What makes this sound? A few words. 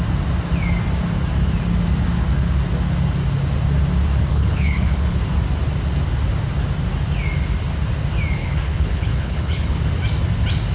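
insects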